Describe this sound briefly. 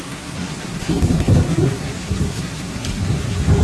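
Steady rain falling, a constant hiss.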